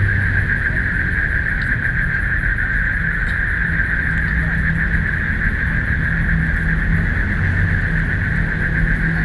碧湖公園, Taipei City - In the park
In the park, People walking and running, Traffic Sound, Frogs sound
Binaural recordings